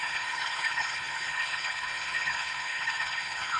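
Sound-decoder recording of a Class 24's Sulzer diesel idling, played through a model locomotive's small speaker: a low steady hum with a light regular ticking about twice a second. Near the end a run of short, quick falling chirps joins in.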